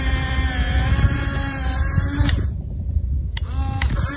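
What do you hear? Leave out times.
Huina 1569 RC bulldozer's small electric track motors whining as it drives back and forth in sand, the pitch shifting with speed.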